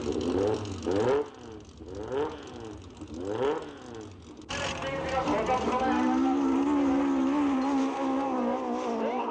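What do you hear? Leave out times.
Modified competition car engines on a dirt-trial course, run hard at high revs.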